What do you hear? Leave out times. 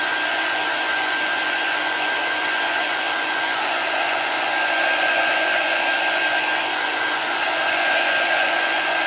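Handheld craft heat tool blowing steadily, with a steady high whine over the rush of air, drying freshly applied chalk paste.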